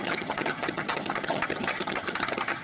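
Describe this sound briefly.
Audience applause, many hands clapping densely and irregularly.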